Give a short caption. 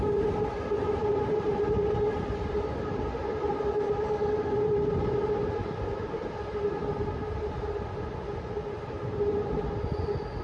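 Electric elevated metro train running on the viaduct.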